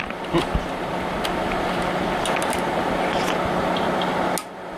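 Steady whir of a cooling fan with a low electrical hum, broken by scattered small clicks and handling knocks. About four and a half seconds in, a sharp click is followed by a brief dip in the whir.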